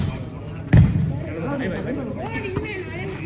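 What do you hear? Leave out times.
Four sharp slaps of a volleyball being struck.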